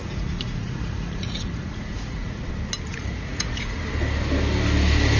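A few light clinks of a metal spoon against a ceramic plate. About three and a half seconds in, the low engine rumble of a passing vehicle grows louder toward the end.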